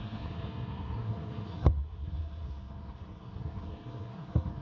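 Tunnel car wash heard from inside the car's cabin: a steady rush of spraying water and machine hum as soapy cloth wash strips sweep over the windshield. Two sharp slaps of the strips against the glass, one about two seconds in and one near the end.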